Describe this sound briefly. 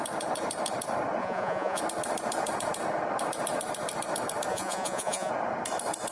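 Hammer striking red-hot steel on an anvil: a couple of single knocks.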